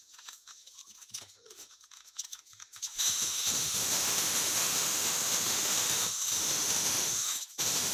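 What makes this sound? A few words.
hammer drill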